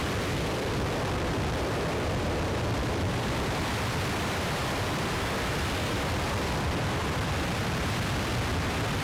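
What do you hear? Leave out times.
An RS-25 rocket engine, a former Space Shuttle main engine burning liquid hydrogen and liquid oxygen, firing on a test stand: a loud, steady, even roar with no change in level.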